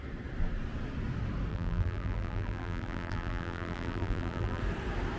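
Steady road traffic noise, with a low vehicle rumble swelling about one and a half seconds in and fading a second or so later.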